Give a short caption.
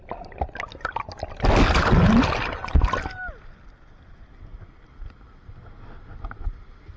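Ocean surf washing and gurgling around the microphone.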